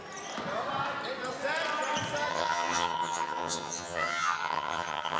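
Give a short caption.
Basketball game on a hardwood gym floor: the ball being dribbled, many short sneaker squeaks, and the voices of players and spectators filling a large, echoing gym.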